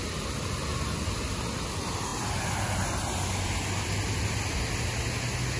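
Steady outdoor background noise: an even rushing haze with a low rumble underneath and no distinct events.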